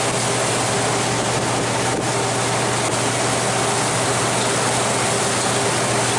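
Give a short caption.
Steady rushing of wind and water past a moving glacier cruise boat, with a low, even engine hum underneath.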